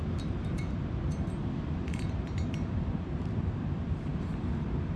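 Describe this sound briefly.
Torpedo heater running steadily with a low hum.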